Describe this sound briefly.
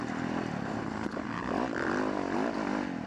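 Motocross dirt bike engine under race throttle, revving up and dropping again and again as the rider shifts and rolls off.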